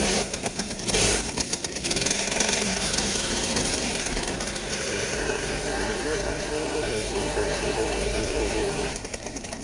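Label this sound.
moped engine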